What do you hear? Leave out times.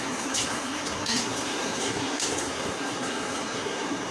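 Pot of water with rice in it heating on the stove: a faint steady hiss, broken by five short, sharp ticks spread through.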